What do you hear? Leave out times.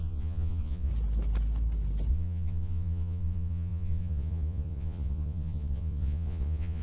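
Jeep engine running as it crawls over rough off-road ground, heard from inside the cabin.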